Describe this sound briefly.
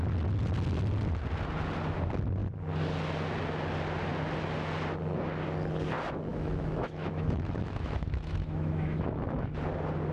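Ultralight trike's engine running steadily in flight, with heavy wind buffeting the open-air microphone.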